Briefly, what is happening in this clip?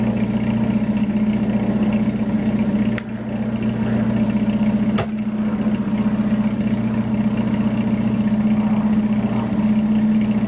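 1999 Chevrolet S10's 2.2-litre four-cylinder engine idling steadily through true dual Flowmaster Street mufflers, heard at the tailpipes. It has a loud, raspy exhaust note, with an airy hiss that the owner puts down to a leak in the exhaust manifold.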